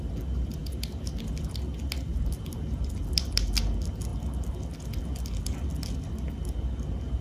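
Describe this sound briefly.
Sugar glider lapping liquid from a dish.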